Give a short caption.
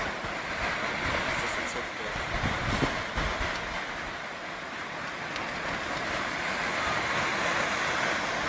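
Ocean surf: waves washing ashore as a steady rushing noise.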